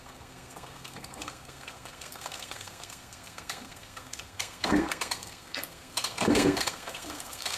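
Light rain pattering with scattered small ticks, broken by a loud thump about five seconds in and a longer burst of thumping and clatter around six and a half seconds.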